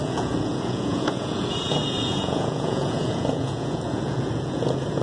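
Steady road traffic noise, with a few faint clicks.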